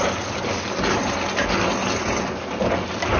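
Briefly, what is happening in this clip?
Wet rice, meat and broth simmering in an electric paella pan while being stirred with a slotted spatula.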